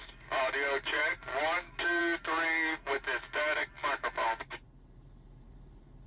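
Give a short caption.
Steady vehicle-cabin hum.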